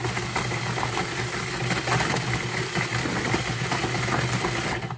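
Cuisinart food processor motor running steadily as its blade grinds hard, stale bread into crumbs, with pieces knocking against the plastic bowl; it stops about five seconds in.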